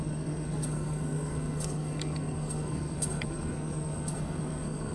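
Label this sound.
diesel locomotive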